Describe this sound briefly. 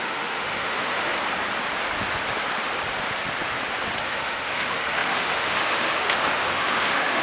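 Small waves washing in over shallow water on a sandy beach.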